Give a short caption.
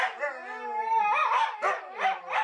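Two dogs vocalising at each other.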